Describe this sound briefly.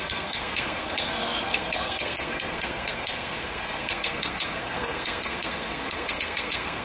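Black redstart calling: dry ticking notes in quick clusters of two to five, with an occasional thin, short high note, repeated over and over without a break.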